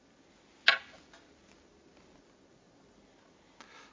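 Small clicks from a clear plastic bombarda float and fishing line being handled over a tabletop while line is threaded through the float's tube: one sharp click about a second in, a few faint ticks after it, and another small click near the end.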